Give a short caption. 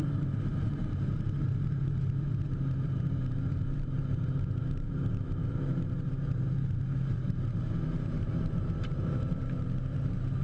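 BMW M3 E30's four-cylinder engine heard from inside the cabin, running hard on a racing lap. Its pitch climbs and drops as the revs rise and fall through the gears.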